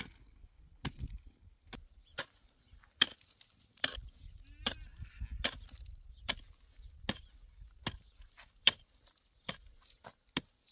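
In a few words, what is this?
chopping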